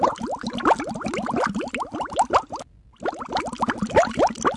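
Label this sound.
noise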